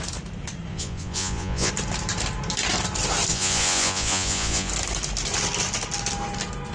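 Crinkling and rustling of a metallic anti-static bag being peeled open and pulled off a motherboard, a rapid run of small crackles with a louder stretch of rustling about two and a half seconds in.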